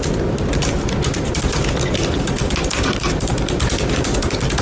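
Typing on a computer keyboard: quick, irregular key clicks, with the sharpest keystrokes about three seconds in and near the end.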